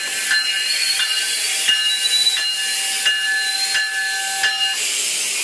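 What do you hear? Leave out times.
GO Transit commuter train braking into the station: its brakes squeal in several steady tones over a loud high hiss.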